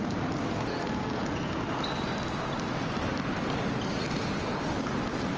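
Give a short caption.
Several basketballs bouncing on a wooden gym floor, many impacts overlapping in a reverberant sports hall.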